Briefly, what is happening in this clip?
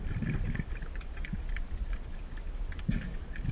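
Underwater sound picked up through an action camera's housing while snorkeling.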